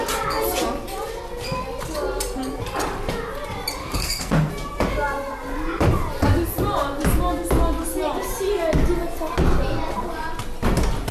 Court-St.-Étienne, Belgique - St-Etienne school
Climbing the stairs into the St-Etienne school.